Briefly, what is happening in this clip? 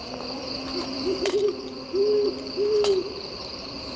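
An owl hooting.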